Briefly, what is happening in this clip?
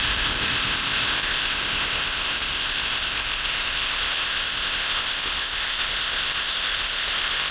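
Steady hissing of 'Snake Pit' and 'Baby Kacke' snake-type novelty fireworks burning and pushing out ash snakes.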